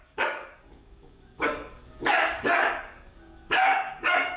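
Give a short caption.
A 13-week-old beagle puppy barking over and over at a stuffed toy dog. The barks are short and high, coming in quick runs of several at a time with brief pauses between the runs.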